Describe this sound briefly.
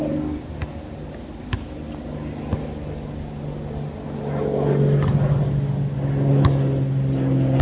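A basketball bouncing on a concrete court, single sharp smacks at uneven intervals.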